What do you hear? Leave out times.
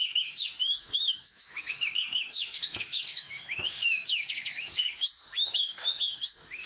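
Oriental magpie-robin (kacer) singing loudly and without a break: a fast, varied stream of high whistles, chirps and trills.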